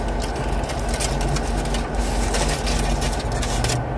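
Chewing and the crinkle of a burrito wrapper as a chicken burrito is eaten, a scatter of short irregular crackles over a steady low hum inside the car.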